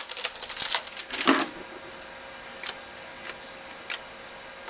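A trading-card pack wrapper crinkling and tearing as the pack is opened, in the first second and a half. A few faint clicks of the cards being handled follow.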